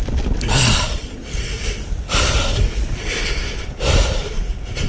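A mountain biker's heavy, labored breathing close to the microphone: three loud breaths about a second and a half apart, made extra heavy by a chest cold. Under it runs a steady low rumble from the bike rolling over the dirt trail.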